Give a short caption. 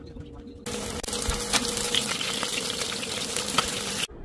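Rice-paper-wrapped stuffed green peppers frying in hot oil in a pan.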